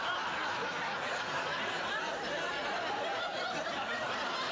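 Studio audience laughing steadily, many voices at once.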